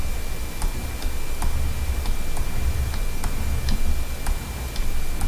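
Irregular light clicks and taps, about one or two a second, from a stylus on a drawing tablet as lines are drawn, over a low steady hum.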